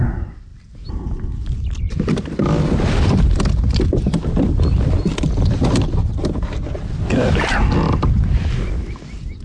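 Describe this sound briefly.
Kayak fishing: a hooked fish being fought from a kayak.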